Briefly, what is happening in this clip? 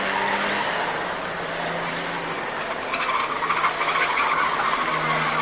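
Several banger-racing saloon cars' engines revving and running together as the pack races round the oval.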